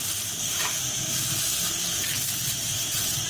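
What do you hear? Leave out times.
Thin plastic bags crinkling and rustling as a gloved hand squeezes and crumbles powdered rice-wine yeast inside them, with a continuous crackly hiss and a steady high tone through most of it.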